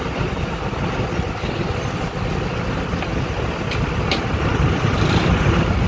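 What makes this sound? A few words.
vehicle horn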